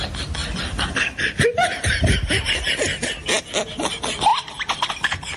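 A group of people laughing and chatting over one another, with short bursts of laughter and a steady clatter of clicks underneath.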